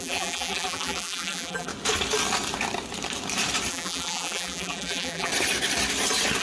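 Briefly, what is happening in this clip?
Bamboo leaf wrapping of a zongzi being untied and peeled open by hand. Scattered small clicks and rustles come first.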